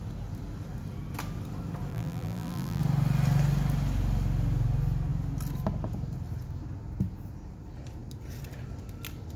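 Scattered light clicks and taps from handling an electric water-pump motor's aluminium housing and copper-wound stator with a small hand tool, over a steady low background rumble that swells for a couple of seconds around the middle.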